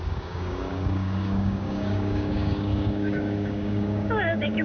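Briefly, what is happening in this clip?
Car engine idling, heard from inside the cabin as a steady low hum.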